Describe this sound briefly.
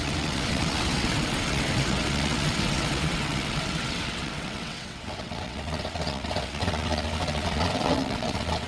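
An engine idling steadily under the hiss of a water spray hitting a mud-caked truck.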